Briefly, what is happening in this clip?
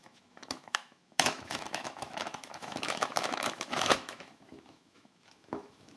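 Clear plastic zip-lock bags crinkling and rustling as they are handled and opened, in irregular bursts with short pauses.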